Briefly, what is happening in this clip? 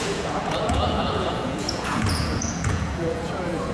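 Basketball bouncing on a hardwood gym floor, with short high squeaks and indistinct voices echoing in a large hall.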